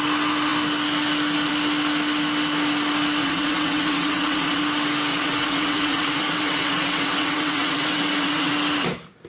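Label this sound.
cordless drill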